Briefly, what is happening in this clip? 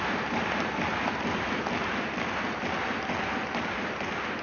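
Audience applauding steadily.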